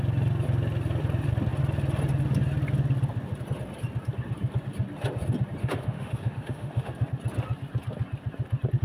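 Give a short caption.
Motorcycle engine running as it rides along, its steady note shifting a little in pitch and level.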